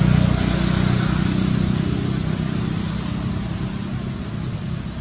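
A motor vehicle's engine running with a steady low hum, loudest at the start and slowly fading away as it moves off.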